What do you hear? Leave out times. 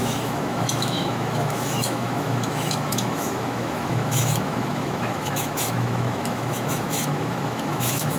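Handheld vegetable peeler scraping strips off a cucumber and a carrot in quick, irregular strokes, over a steady low hum.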